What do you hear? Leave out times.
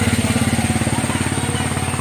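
A motor vehicle's engine running with a fast, even pulse.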